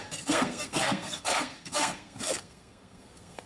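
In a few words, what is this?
hoof rasp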